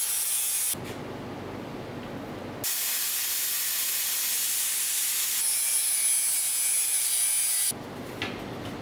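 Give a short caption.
Angle grinder with a cut-off wheel cutting through steel square tubing, a high whine over a dense hiss, in several separate stretches with short breaks between them.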